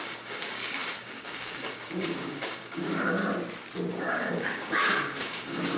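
Three-and-a-half-week-old Pyrenean Mastiff puppies crying out in a series of short puppy sounds, about one a second, as they play-wrestle. One sharp, loud cry about four and a half seconds in is the loudest sound.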